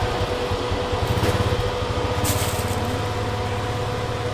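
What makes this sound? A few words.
engine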